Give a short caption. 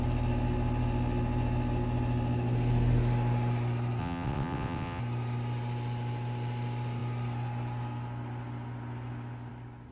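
Outdoor air-conditioner condensing unit running in cooling mode: a steady low compressor hum with the condenser fan's whir.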